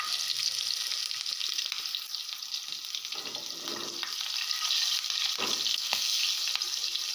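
Cumin seeds, whole dried red chillies and slit green chillies sizzling in hot ghee in a frying pan, a steady high hiss: a tadka (tempering) being fried. A few soft knocks come in the middle.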